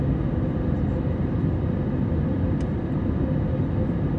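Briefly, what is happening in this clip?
Cabin noise of a jet airliner in flight: a steady, even roar with a faint steady tone running through it.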